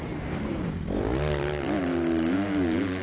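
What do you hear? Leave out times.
Dirt bike engine revving up and down again and again as the rider opens and closes the throttle and shifts while riding over rough dirt, heard close up from a helmet-mounted camera.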